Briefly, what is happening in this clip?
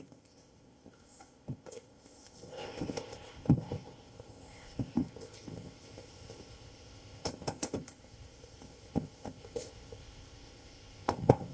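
Wire balloon whisk stirring thick chocolate batter in a stainless steel bowl: soft wet squishing with irregular clicks of the wires against the bowl.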